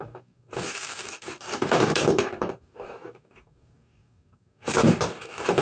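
Hard plastic Lego pieces clattering and rattling as Lego spinning tops are handled, set down and spun on a hard floor, in three bursts with short quiet gaps between.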